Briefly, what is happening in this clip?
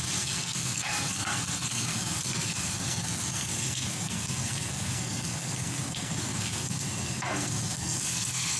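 Onions and whole spices sizzling steadily in hot oil in a pot, with a wooden spatula stirring, scooping and now and then knocking against the pot.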